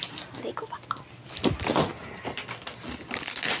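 Gift wrapping paper being handled and crinkling, then ripped open with a loud tear near the end.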